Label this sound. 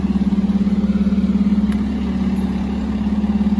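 fire truck siren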